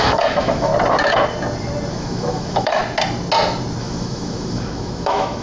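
Unpainted metal sway bar for a 2013 Can-Am Spyder ST knocking and clanking against the frame and lift as it is worked into place. A quick cluster of knocks in the first second and a half, then a few single clanks spaced out.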